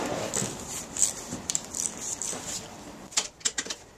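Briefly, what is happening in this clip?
Socket ratchet clicking as it backs out an 8 mm bolt on a motorcycle exhaust silencer can.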